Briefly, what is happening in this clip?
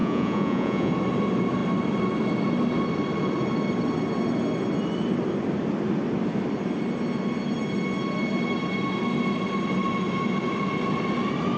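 Madrid Metro Serie 3000 electric train running through an underground station, over a steady rumble of wheels on rail. Its traction motors whine in several tones that fall as it brakes into the platform, hold steady.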